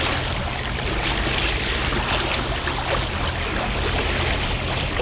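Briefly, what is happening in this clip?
Steady rush of water and wind aboard a sailing yacht under way.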